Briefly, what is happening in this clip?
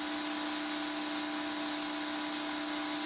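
Pressure washer running steadily: a constant machine hum under the hiss of the spray, with no change in pitch or level.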